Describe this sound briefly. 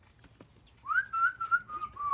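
A person whistling to call young hens.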